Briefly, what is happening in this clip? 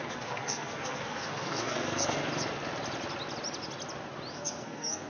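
Sunbirds calling: quick, thin, high chirps repeated irregularly throughout, some in short runs.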